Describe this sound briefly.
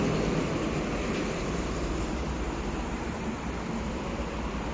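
Busy road traffic: heavy diesel container trucks and motorcycles passing close by in a steady stream.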